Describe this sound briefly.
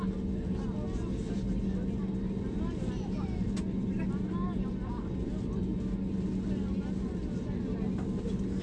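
Airbus A320's jet engines heard from inside the cabin, humming steadily at low power while the aircraft taxis onto the runway.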